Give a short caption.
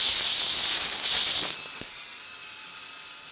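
A small Lego Technic electric motor whining steadily as it drives the walker's gears and leg linkages.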